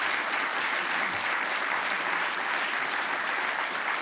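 An audience applauding, a steady dense clatter of many hands clapping.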